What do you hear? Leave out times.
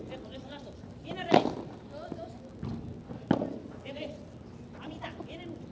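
Padel rally.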